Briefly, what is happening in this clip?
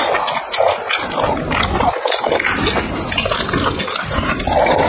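People chewing rice and chicken curry eaten by hand: wet mouth sounds and bites, with many small clicks of fingers and food on steel plates.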